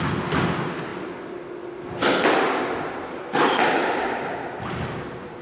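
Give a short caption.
Squash rally.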